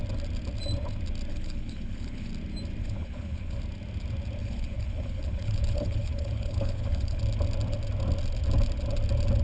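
Can-Am Spyder three-wheeled roadster engines running at low speed while rolling, a steady low rumble with a constant hum over it.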